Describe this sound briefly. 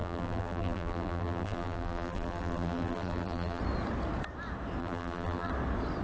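Outdoor city waterfront ambience: a steady low rumble of wind and distant traffic, with short high bird chirps now and then.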